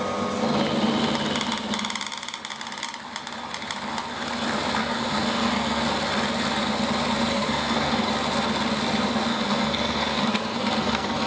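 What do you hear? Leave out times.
Milling machine running with an end mill cutting along an aluminium block: a steady motor hum under the noise of the cut.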